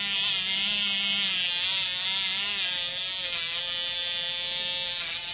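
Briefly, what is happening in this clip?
Small 3V DC motor of a 3D-printed mini torpedo spinning its little propeller: a short burst.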